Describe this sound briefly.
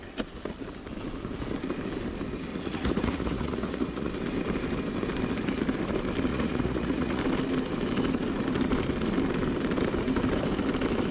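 Mountain bike riding over a rough trail.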